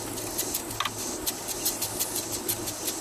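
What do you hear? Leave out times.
Small metal clicks and ticks from hand tools and parts at the front brake caliper and wheel hub of a 1992 Chevy Silverado, taken apart for a wheel bearing change.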